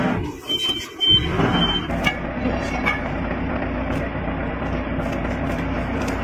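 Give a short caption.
A forklift's engine running steadily.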